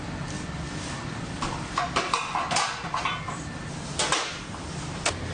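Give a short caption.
Bakery kitchen work sounds: a steady low hum of equipment, with scattered knocks and clatter.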